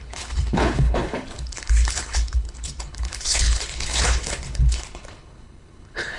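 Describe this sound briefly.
Foil trading-card pack wrapper crinkling and tearing as it is opened by hand.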